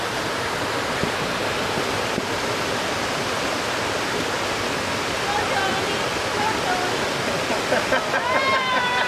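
Small waterfall pouring over rocks into a pool, a steady rush of water. Voices call out over it in the last couple of seconds.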